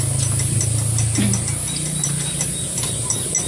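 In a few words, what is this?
ambience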